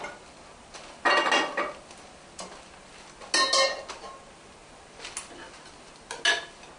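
Metal pans, a wok and a saucepan, set down on the pan supports of a gas hob: two clattering clanks with a brief ring, about one and a half seconds in and again about three and a half seconds in. A shorter sharp knock follows near the end.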